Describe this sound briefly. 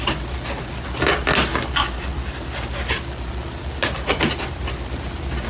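Scissors cutting through thin cereal-box cardboard: irregular short snips and crunches, some coming in quick clusters.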